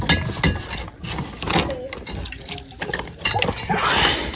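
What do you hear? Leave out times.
Irregular clicks and knocks of a hand handling a white PVC condensate drain line and its fittings at an air handler, with some water trickling. The drain line is clogged and the pan backed up.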